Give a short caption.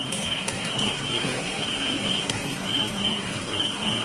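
An insect chirping steadily in a fast, evenly spaced high-pitched pulse, over low background noise.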